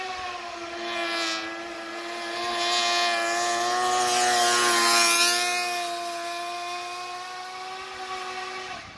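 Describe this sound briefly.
Homemade cross-kart's 600 snowmobile engine under hard acceleration.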